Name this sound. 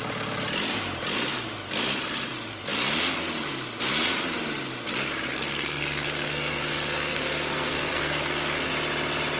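diesel engine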